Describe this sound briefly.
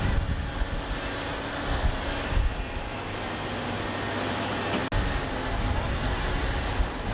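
Heavy construction machinery running steadily: diesel engines of excavators and bulldozers working at a sand pit.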